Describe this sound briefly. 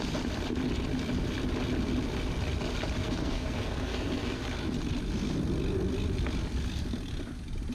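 A mountain bike rolling fast down a dirt single-track strewn with leaves: a steady low rumble of tyres and wind on the microphone, with occasional knocks and rattles from roots and rocks.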